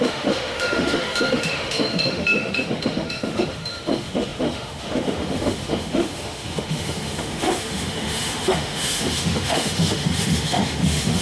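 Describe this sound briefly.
Narrow-gauge Brigadelok steam locomotives.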